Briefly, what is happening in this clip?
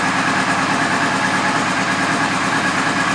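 2001 Yamaha YZF-R6 inline-four engine running through an aftermarket exhaust, mostly at a steady idle.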